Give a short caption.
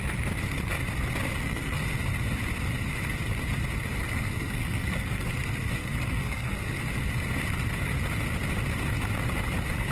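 Helicopter in flight, heard from inside the cabin: a steady rotor and engine drone with a low rumble and a constant high whine, unchanging throughout.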